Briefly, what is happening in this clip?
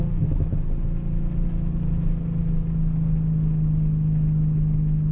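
Infiniti G37's 3.7-litre V6 with an aftermarket exhaust, heard from the cabin while driving.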